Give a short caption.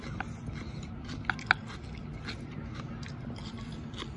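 Close-up chewing and biting of crunchy raw cucumber salad: many small, irregular crunches and clicks.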